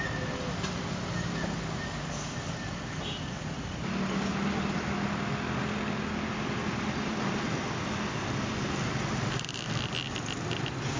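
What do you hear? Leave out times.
Road traffic on a bend: trucks, cars and motorcycles passing one after another, engines running and tyres on asphalt.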